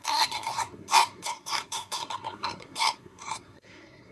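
A metal knife scraping wholegrain mustard out of a glass jar: about ten quick, uneven scrapes of metal against glass over some three seconds.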